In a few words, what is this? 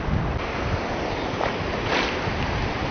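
wind and waves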